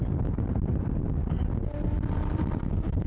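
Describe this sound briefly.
Car engine pulling hard under acceleration, mixed with heavy wind rush on the microphone from riding in a convertible with the top down.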